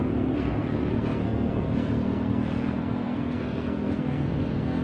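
A steady engine drone: a low hum that holds one pitch throughout.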